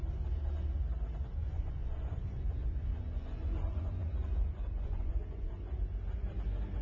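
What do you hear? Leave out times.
Crowd ambience in a large exhibition hall: a steady, loud low rumble under a faint murmur of many people.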